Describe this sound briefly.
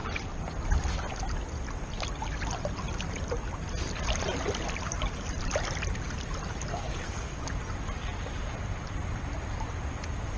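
Shallow river water splashing and sloshing as a hooked fish thrashes near the surface and is taken in hand, over the steady run of the river.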